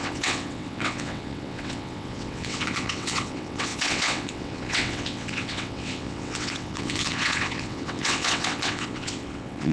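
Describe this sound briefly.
Plastic-foil spice packets crinkling and being tapped as chicken 65 masala powder is shaken out of them into a steel bowl. The crackling comes in several short bursts.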